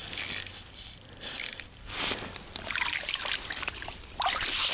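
Small clicks and rustling of an ice-fishing rod and line as a lake trout is pulled up by hand through the hole and onto the ice. A louder scuffle just before the end as the fish is handled on the ice.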